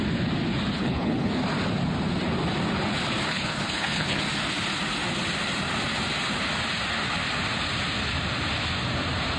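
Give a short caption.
Twin jet engines of a Boeing 737 airliner during its landing roll.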